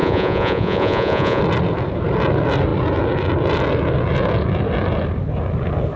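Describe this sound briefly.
RAF Eurofighter Typhoon's twin Eurojet EJ200 jet engines in afterburner during a display pass.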